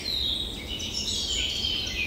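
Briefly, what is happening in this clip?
A continuous chorus of many birds chirping and singing, with short overlapping calls, over a faint low background rumble.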